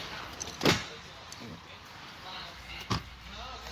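Two dull knocks, about two seconds apart, with shuffling in between, as a person climbs into the third-row seat of an SUV cabin.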